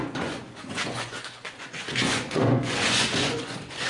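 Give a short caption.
Irregular knocks, scrapes and thuds as a heavy workshop machine is tilted and walked across a tiled floor by hand.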